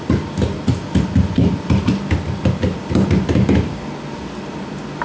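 Hands patting and smoothing oil and melted butter over a thin, stretched sheet of pie dough on a tabletop. A quick run of soft taps, about four a second, stops about four seconds in.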